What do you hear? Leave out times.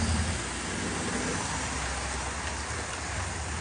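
OO gauge model train, a diesel locomotive hauling coaches, running along the track with a steady motor hum and wheel rumble.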